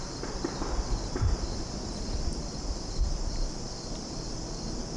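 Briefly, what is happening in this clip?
Steady high chorus of insects droning in the woods.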